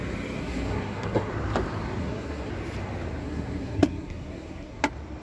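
Hyundai Elantra's 1.6-litre turbocharged four-cylinder engine idling with a steady low hum. A few sharp knocks come from a plastic snow brush being handled at the car.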